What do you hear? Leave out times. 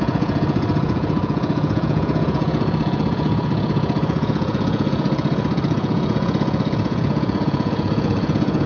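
A small engine running steadily at a constant speed.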